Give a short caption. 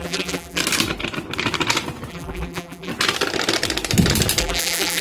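Ground spice being shaken and tapped out of a paper sachet onto fish.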